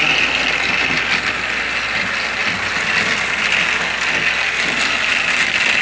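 TrackMaster Steelworks Thomas battery-powered toy engine running along plastic track with its cars: a steady whirring of the small motor, gears and wheels.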